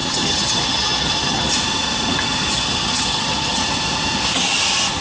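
Kitchen-towel and toilet-paper rewinding machine running: a steady mechanical hum with a thin high whine, a few light clicks, and a short, loud hiss lasting about half a second near the end.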